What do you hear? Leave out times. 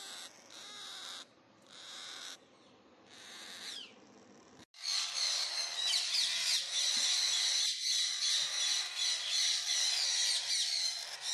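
Parrot chicks squawking in fast runs of rasping begging calls, in several short stretches.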